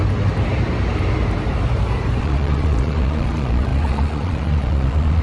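Steady low rumble of city traffic, with a low steady hum coming in about halfway.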